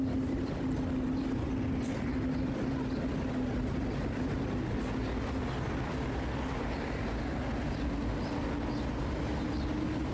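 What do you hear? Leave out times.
Loud, steady road traffic along a busy city boulevard, with a steady hum that slowly drifts down and back up in pitch.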